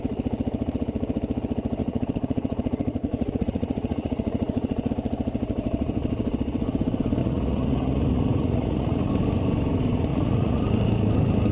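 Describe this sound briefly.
Suzuki DRZ400S single-cylinder four-stroke dirt bike engine running under way on a dirt trail.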